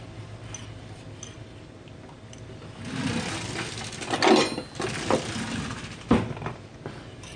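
Wire whisk stirring warm milk in a saucepan, its wires ticking and scraping against the pan, busier midway with a couple of louder knocks.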